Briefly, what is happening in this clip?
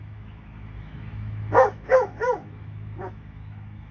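Dog barking repeatedly: single barks and quick runs of several barks.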